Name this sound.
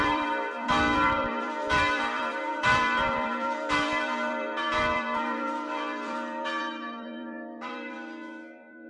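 church bells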